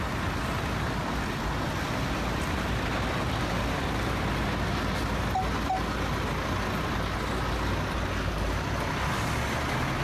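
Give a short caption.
City street traffic: a steady rumble of passing cars.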